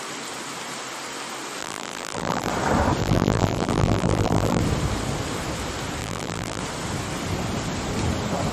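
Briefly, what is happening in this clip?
Thunderstorm: steady rain hissing.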